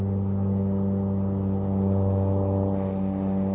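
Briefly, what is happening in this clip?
Corded electric lawnmower running steadily with a constant hum.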